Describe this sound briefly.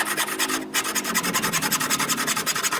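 A tool scraping across wood in quick, even, repeated strokes, stopping briefly a few times.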